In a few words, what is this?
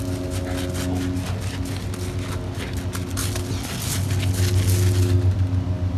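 gravel footsteps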